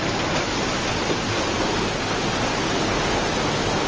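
Lake water rushing through an opened weir and pouring down into the drain structure beneath a metal grate: a loud, steady rush as the lake is let down.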